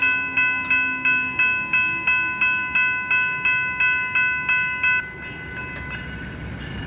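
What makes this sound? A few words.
train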